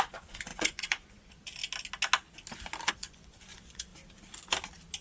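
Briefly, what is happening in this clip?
Cordless drills and plastic battery chargers being handled against a plywood wall rack: irregular clicks and knocks of plastic on wood.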